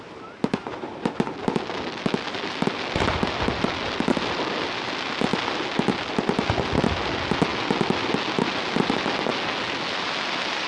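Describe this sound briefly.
Scarsella Fireworks' aerial display: rapid volleys of shell bursts and sharp reports over a continuous crackling hiss.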